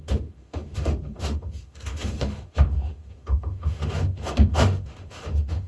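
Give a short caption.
Irregular scraping, rubbing and knocking of a Broan 688 bathroom exhaust fan's sheet-metal motor assembly being pushed up into its metal ceiling housing, its tabs being worked into the grooves.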